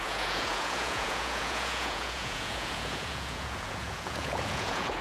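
Small surf waves washing steadily onto a sandy beach.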